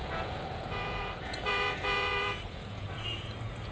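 Street traffic background with vehicle horns tooting: a few faint horns, then two clearer toots, a short one just under two seconds in and a longer one right after.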